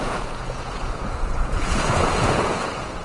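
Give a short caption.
Ocean waves breaking and washing up onto a shelly beach.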